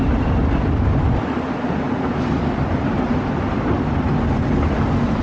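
Outdoor city ambience: a steady rumble of distant traffic, with wind buffeting the microphone.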